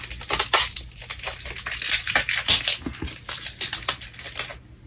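Toy packaging crinkling and crackling as small action-figure accessories are pried out of it: irregular sharp crackles, the loudest a little past two seconds in, thinning out near the end.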